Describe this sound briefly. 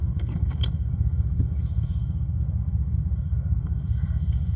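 Serrated knife cutting a fresh cucumber on a wooden chopping board: a few crisp cuts.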